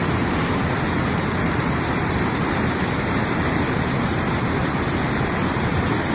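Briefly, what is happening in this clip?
Waterfall pouring onto rocks.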